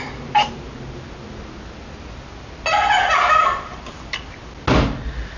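A few short, high-pitched cries, then a longer one about halfway through, followed by a single sharp thump shortly before the end.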